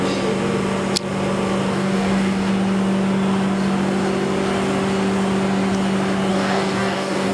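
Hydraulic drive of a traditional vertical basket wine press running with a steady hum. A sharp click comes about a second in, and a second, higher hum joins about four seconds in.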